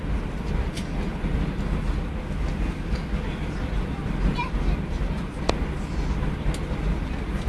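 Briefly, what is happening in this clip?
Steady low rumble inside the cabin of an Airbus A321-211 taxiing on the ground, its CFM56 engines at idle.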